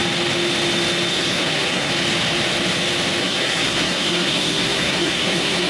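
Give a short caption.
Boeing 747-8F's four GEnx jet engines running at low power: a steady noise with a hum and a high whine.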